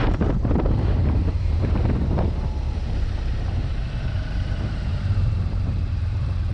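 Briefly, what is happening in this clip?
BMW motorcycle engine running steadily, heard from the rider's helmet as the bike rides along.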